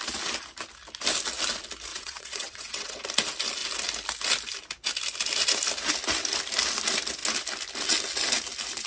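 Paper wrapping crinkling and rustling in the hands as it is unfolded and pulled off a boxed designer handbag, a busy, irregular crackle throughout.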